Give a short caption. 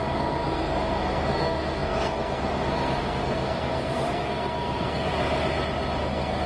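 A GB Railfreight Class 66 diesel locomotive, with its two-stroke EMD V12 engine, running as it hauls a freight train of covered hopper wagons past, together with wheel and wagon running noise and a steady wheel squeal.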